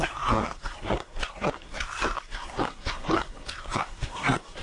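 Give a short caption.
Shaved ice being chewed, close to a clip-on microphone.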